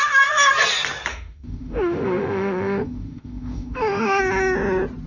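A cat gives two long, drawn-out meows, each falling in pitch, over a steady low hum: a cat calling for food at its bowls. A louder, higher-pitched sound ends about a second in, before the meows.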